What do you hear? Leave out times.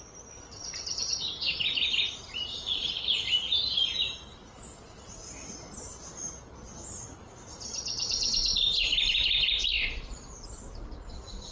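A bird calling from the surrounding trees.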